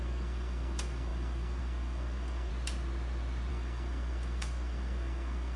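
Circuit breakers in a Siemens panel snapping on one at a time: three sharp clicks about two seconds apart. They are switched in stages so the generator can take up each load. Under them runs the steady low hum of the Powertech 20,000-watt generator and the air-conditioning unit.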